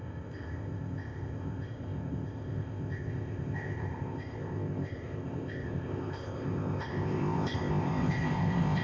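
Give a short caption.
N scale model freight train running on the layout.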